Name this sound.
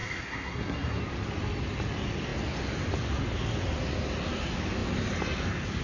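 road traffic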